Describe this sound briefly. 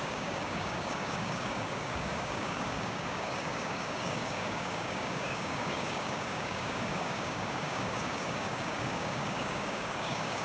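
Shallow river flowing over stones in a steady rush, with faint high chirps here and there.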